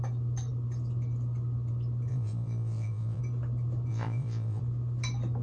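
Plastic utensil clicking and scraping against a glass bowl of ramen noodles as it is stirred: light, irregular clicks, several a second at times, over a steady low hum.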